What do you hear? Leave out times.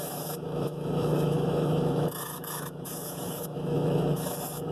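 Drill press spinning a sanding drum against the inside of a cherry wood bowl.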